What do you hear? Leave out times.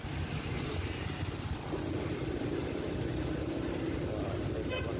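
Road traffic noise while riding through city streets: engines running steadily, with occasional horn toots.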